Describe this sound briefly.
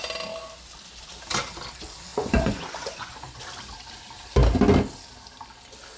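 Irregular knocks, clatters and scrapes of things being handled while cleaning up.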